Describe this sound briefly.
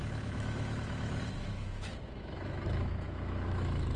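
Mahindra Yuvo 475 DI tractor's four-cylinder diesel engine running steadily as the tractor is driven, heard close up from the open seat.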